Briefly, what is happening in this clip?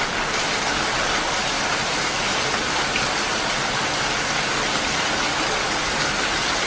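Steady rain falling: an even, unbroken hiss that holds the same level throughout.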